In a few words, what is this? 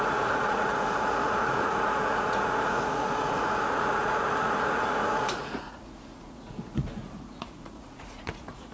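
heat gun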